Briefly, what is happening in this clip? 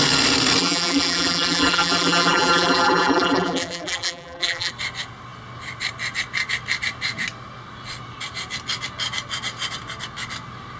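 A small handheld power tool grinding steel, a loud hiss over a steady motor hum.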